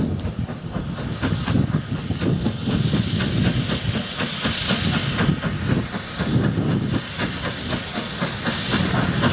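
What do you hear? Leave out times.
LNER B12 4-6-0 steam locomotive hauling a passenger train, approaching and growing louder as it draws near.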